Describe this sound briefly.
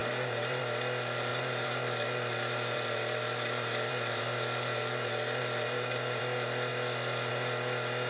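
Kubota tractor's diesel engine running steadily under way.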